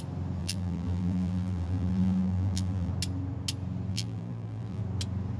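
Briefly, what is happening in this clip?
Flint struck against a steel striker over a tin of char cloth.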